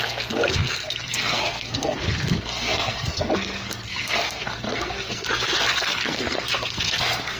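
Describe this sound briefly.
Hands groping and sloshing through shallow muddy water and soft mud, a steady run of irregular splashes, squelches and trickles.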